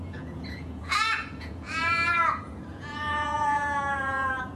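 Three high-pitched calls from a voice: a short one about a second in, a second that rises and then falls, and a long, slowly falling one near the end.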